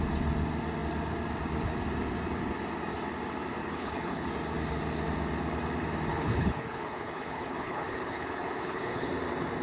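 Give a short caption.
Kubota M6040SU tractor's diesel engine running under load as it pulls a rotary tiller through deep mud, its pitch rising and falling with the load.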